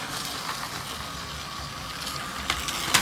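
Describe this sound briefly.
A LEGO train motor whirring and its wheels rattling along plastic LEGO track.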